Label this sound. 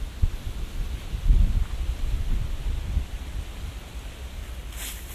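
wind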